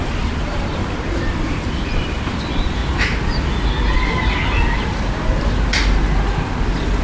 Duschen im Marzilibad, Aare 16 Grad, da ist die Dusche geradezu warm